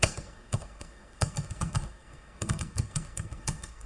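Computer keyboard typing: quick runs of keystrokes with short pauses between them, as a terminal command is keyed in.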